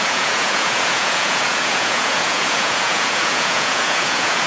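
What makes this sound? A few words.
ambient noise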